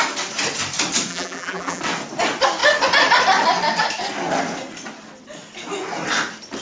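A dog making low, irregular noises and moving about, without clear barks.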